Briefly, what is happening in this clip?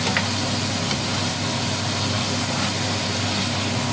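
Pork, onion and tomato sizzling in a frying pan while being stirred with a metal spatula, with scattered clicks and scrapes of the spatula against the pan, over a steady low hum.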